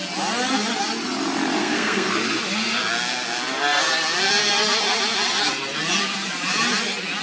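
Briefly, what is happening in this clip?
Small mini motocross bike engine revving hard and easing off again and again, its pitch rising and falling with each burst of throttle.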